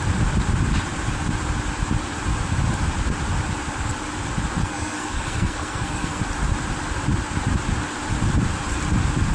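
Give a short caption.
Room fan running, its air buffeting the microphone: a steady, fluttering low rumble with a faint steady hum beneath it.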